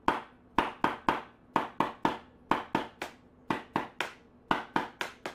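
Wooden spoon drumming on the top of an unopened cardboard oatmeal canister still full of oats, a drum-like tapping in short runs of about four strikes a second.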